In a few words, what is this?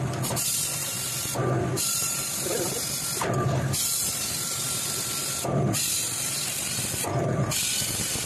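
hiss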